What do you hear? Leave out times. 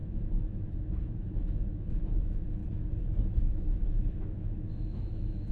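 Kiha 40-series diesel railcar running, heard from inside its passenger cabin: the steady rumble of its original, non-direct-injection DMF15HSA diesel engine driving through the torque converter, with the rolling noise of the train on the track.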